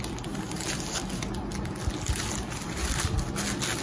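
Scissors cutting a plastic courier mailer, then the mailer's thin plastic crinkling and rustling as a hand reaches inside; a dense run of irregular crackles.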